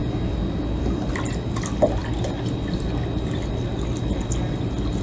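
Brandy poured from a glass bottle into a glass measuring cup of liquid: a faint trickle and splash, with one small sharp knock about two seconds in, over a low steady hum.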